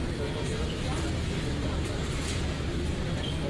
Athens International Airport - bag pick up hall
(binaural) travelers waiting for their bags and heading towards the exit at the aiport in Athens. (sony d50 +luhd PM-01)
Spata Artemida, Greece, 5 November, 14:35